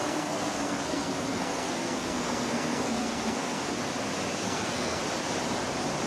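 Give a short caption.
Rubber-tyred Montreal metro trains at a station platform: a steady, loud rumble and whir as an MR-73 train pulls out.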